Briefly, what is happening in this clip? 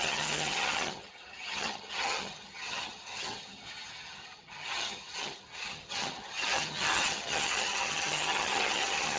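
WPL D12 RC kei truck's small electric motor and gears whining under throttle as its tyres scrub and slide on a hardwood floor while drifting, dropping out briefly several times as the throttle is let off.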